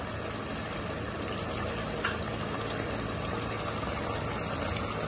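Tomato masala simmering in a kadai over a low flame: a faint, steady bubbling, with a single small click about two seconds in.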